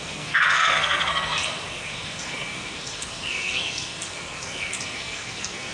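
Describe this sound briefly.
Wild turkey gobbler gobbling several times.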